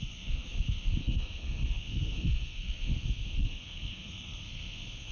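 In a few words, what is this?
wind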